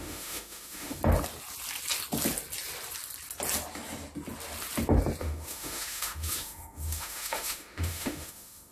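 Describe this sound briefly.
Date paste being kneaded by hand in a ceramic bowl: irregular sticky squishing and tearing sounds, with several sharp knocks in between.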